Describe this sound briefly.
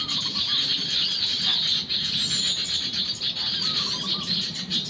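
Birds calling.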